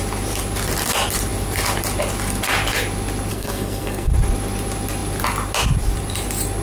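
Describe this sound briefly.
Stiff kraft paper bag of loose dried tea being opened and handled: scattered crinkles and rustles of paper with several sharp clicks.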